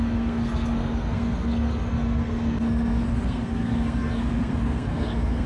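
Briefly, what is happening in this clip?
Outdoor city ambience.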